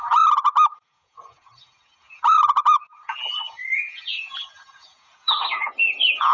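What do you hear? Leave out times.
Zebra dove calling.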